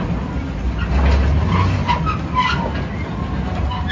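Amusement-ride car running slowly along its course, giving a steady low rumble.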